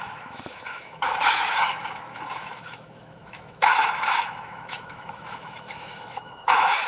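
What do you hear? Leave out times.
Movie gunfight soundtrack heard through a portable DVD player's small built-in speakers: a run of sharp gunshots and crashing impacts, thin and tinny with no bass.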